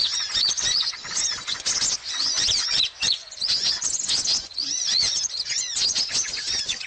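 Konin sunbirds singing: a dense, unbroken run of fast, high, sharp chirps and trills from several birds overlapping. This is a bird-lure (pikat) recording made to draw konin in.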